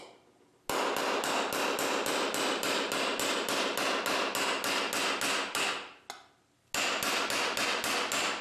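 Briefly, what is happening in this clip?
A hammer is rapidly striking a hand-held steel punch against 16-gauge cold-rolled steel sheet resting on a sandbag. This is hand-shaping a fender blank.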